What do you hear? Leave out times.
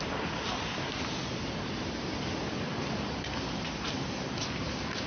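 Steady outdoor background noise.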